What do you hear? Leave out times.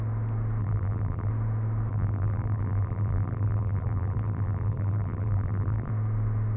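Audi 200 20v's turbocharged five-cylinder engine and exhaust droning steadily at cruise.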